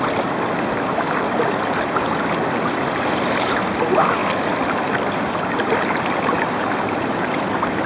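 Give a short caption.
Steady rush of a flowing river's current around a wading angler, with a few faint ticks over the top.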